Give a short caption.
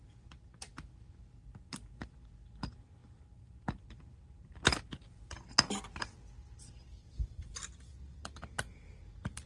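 Light clicks and taps of a small screwdriver and fingers on the plastic case of a VTech InnoTab 2 tablet, scattered and irregular.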